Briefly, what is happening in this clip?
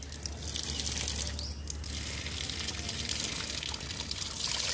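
Water running from an outdoor wall tap and splashing over a mango held under the stream and onto a stone floor.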